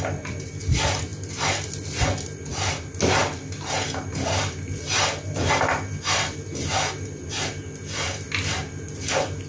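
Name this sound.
spatula stirring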